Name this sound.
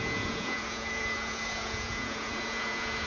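leaf blower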